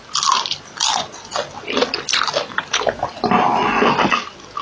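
Crunchy eating sounds: a run of short, crisp bites and chewing, with a longer rustling stretch a little after three seconds in.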